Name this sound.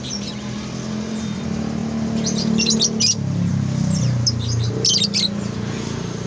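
lovebird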